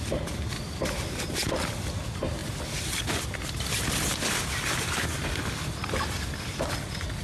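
Soft rustling of fabric and gear being handled on a tent groundsheet, with scattered light taps and clicks. The sharpest tap comes about one and a half seconds in, and a cluster of them comes around the middle.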